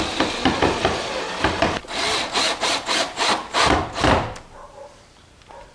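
Cordless drill/driver driving screws through a steel hinge into wood, a run of short rasping strokes with a faint high motor whine. It stops about four and a half seconds in.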